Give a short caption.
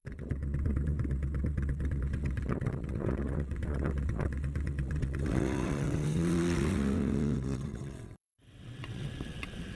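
Motorcycle engines revving and accelerating hard, the pitch rising repeatedly as they pull through the gears. The sound comes in several short stretches that cut off abruptly one after another.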